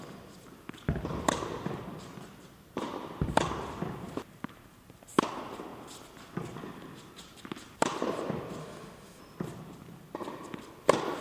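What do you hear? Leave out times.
Tennis rally on an indoor hard court.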